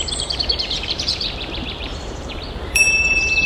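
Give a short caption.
Many small birds singing and chirping over a steady outdoor background.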